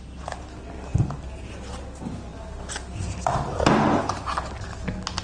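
Handling noise from hot-gluing a felt rose with a glue gun: scattered soft clicks and taps, with a sharper knock about three and a half seconds in.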